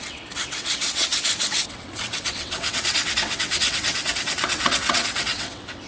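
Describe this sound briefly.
180-grit sandpaper rubbed by hand over the cast aluminium top triple clamp of a 2015 Honda CRF250R, in quick back-and-forth strokes.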